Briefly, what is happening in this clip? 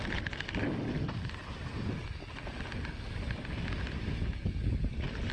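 Wind buffeting the microphone of a camera riding on a Marin Alpine Trail XR mountain bike as it rolls down a dirt trail, with tyre and trail noise and scattered knocks as the bike goes over bumps.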